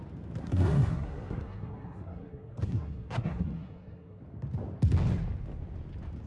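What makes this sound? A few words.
footsteps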